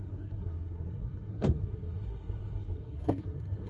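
A steady low mechanical hum with two sharp knocks about a second and a half apart, the first the louder.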